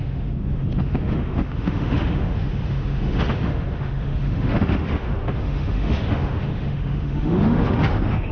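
Wind buffeting the microphone over the steady drone of a Searider rigid inflatable boat's engine running at speed through choppy sea, with repeated splashes of spray and water against the hull. A brief rising whine comes about seven and a half seconds in.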